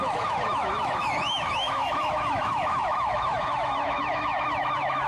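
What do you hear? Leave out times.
Several emergency-vehicle sirens of an ambulance convoy sounding at once, their fast rising-and-falling sweeps overlapping into a loud, unbroken wail.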